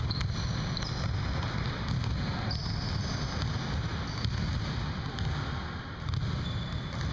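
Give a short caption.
Basketballs bouncing and being dribbled on a hardwood gym floor, with short high sneaker squeaks, over a steady low rumble.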